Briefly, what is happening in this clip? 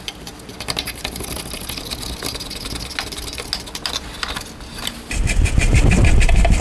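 Light clicks and metallic clinks of a belt sander's aluminium housing and small parts being handled and fitted together by hand.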